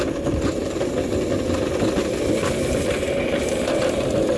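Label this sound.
electric go-kart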